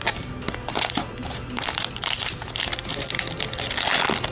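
A Topps baseball card pack's foil wrapper being torn open by hand, crinkling in scattered short crackles, loudest about four seconds in.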